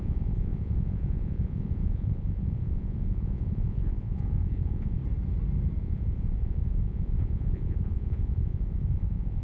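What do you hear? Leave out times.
Steady low rumble in the cabin of an Airbus A320-214 taxiing after landing: its CFM56-5B engines at idle and the wheels rolling over the taxiway.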